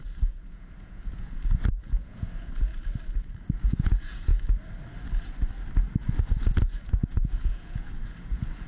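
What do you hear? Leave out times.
Wind buffeting the camera's microphone as a skier runs fast down a groomed piste: a low, gusting rumble with skis scraping and chattering on packed snow.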